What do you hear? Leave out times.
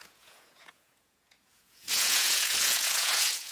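Wrapped trading-card packs crinkling and clicking as they are handled and stacked.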